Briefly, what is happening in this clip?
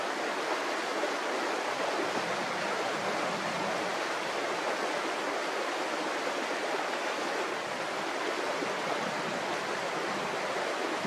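Mountain river rushing over rocks: a steady, unbroken wash of flowing water.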